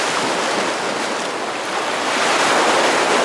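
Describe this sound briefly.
Ocean surf: waves washing in and drawing back.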